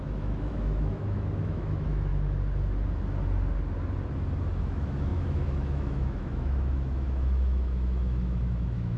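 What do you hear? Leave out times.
Busy city street traffic: vehicle engines running close by, making a continuous low rumble with cars and buses passing.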